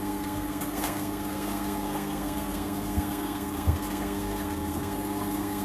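Small aquarium return pump running with a steady hum, water circulating through the tank and dissolving freshly added marine salt. Two faint low thumps a little past halfway.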